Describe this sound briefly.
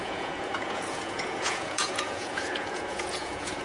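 A thin metal pick clicking and scraping against the steel rear hub of a 1959 Morris Minor while prying out the old oil seal, whose rubber is brittle and tearing apart.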